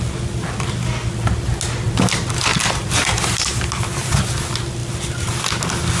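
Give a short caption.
Crinkly catnip toys shaped like snack bags rustling and crackling as a cat paws and bites at them, in scattered small crinkles.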